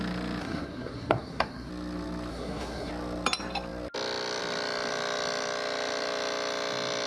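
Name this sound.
espresso machine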